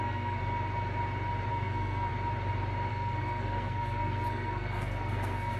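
Steady low electrical hum with a thin constant whine and faint hiss: background noise of the recording room. The stopper pressed into the glue makes no clear sound.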